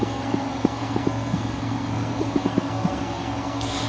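Steady low hum with a scatter of faint, soft fingertip taps on a smartphone touchscreen keyboard, a few half a second in short runs, as a search is typed. The taps stop a little before the end.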